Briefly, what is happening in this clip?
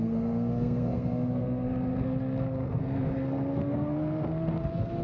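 Inline-four superbike engine running on the road.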